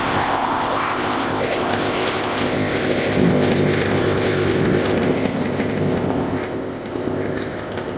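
Loud jet engine noise from Boeing F/A-18 Hornets, each powered by two General Electric F404 turbofans. It holds steady, then eases off slightly over the last couple of seconds.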